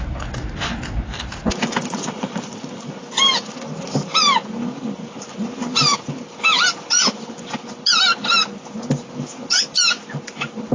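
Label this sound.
vocal calls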